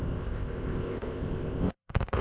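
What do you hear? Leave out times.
Honda Click 150i scooter riding at road speed: a steady engine drone under a heavy wind rumble on the microphone.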